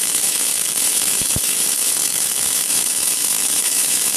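Twin MIG welding arcs on an automatic welding lathe, both burning at once with an even, high-pitched sizzle.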